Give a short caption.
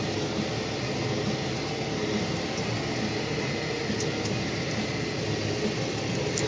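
Tractor engine running steadily under load, heard from inside the cab, while it tows a land-levelling scraper through soil.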